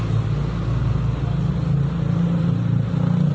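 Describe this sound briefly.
A motor vehicle's engine running steadily: a low hum with a hiss of road noise over it, growing slightly louder.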